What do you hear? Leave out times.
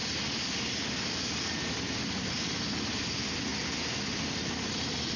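Military helicopters running on the ground before take-off: a steady turbine whine over the rumble of the engines and rotors, unchanging throughout.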